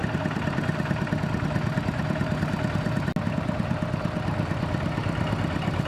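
Kubota RT120 walking tractor's single-cylinder diesel engine running steadily with a rapid, even putter while the machine is bogged in mud pulling a loaded trailer, with a split-second break about halfway through.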